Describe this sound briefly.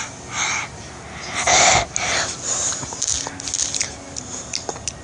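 A young child's breathy puffs and exhalations right against a phone microphone.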